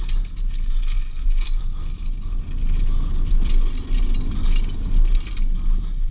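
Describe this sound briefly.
Wind buffeting an action camera's microphone and mountain-bike tyres rolling over a dirt trail on a fast downhill run, with the bike rattling and scraping and a few sharp knocks as it hits bumps.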